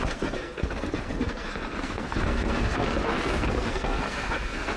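Mountain bike clattering over a rocky dirt trail at speed, with a rapid irregular run of knocks and rattles as the wheels strike rocks, over a steady low rumble.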